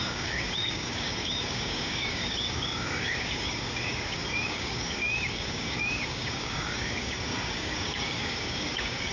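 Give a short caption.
Wild birds calling.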